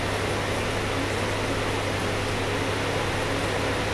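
A steady low hum with an even hiss over it, unchanging throughout: steady machine background noise, such as a running air conditioner or fan.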